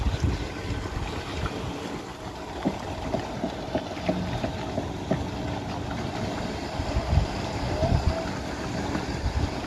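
A motor running steadily, with water rushing and splashing.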